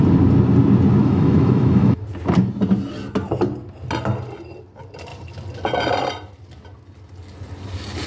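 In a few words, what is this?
air fryer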